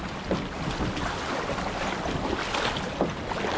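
Wind buffeting the microphone over water rushing and splashing along the hull of a paddled outrigger canoe, with the paddle's strokes splashing irregularly.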